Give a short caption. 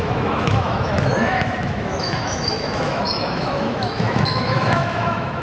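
Shouting voices echoing in a large indoor gym during a basketball game, with a basketball bouncing on the court at intervals.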